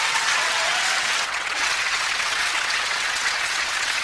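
A large concert audience applauding, a dense, steady sound of many hands clapping.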